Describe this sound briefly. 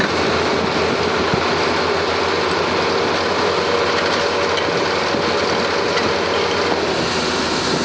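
Tracked down-the-hole drilling rig boring a post hole, its engine and air compressor running steadily under load.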